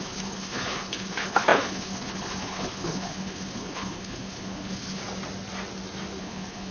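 Youtiao dough sticks deep-frying in a large wok of hot oil: a steady, even sizzle, with a couple of brief knocks about one and a half seconds in.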